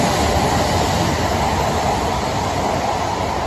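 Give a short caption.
E5 and E6 series Shinkansen coupled as one train, pulling out past the platform.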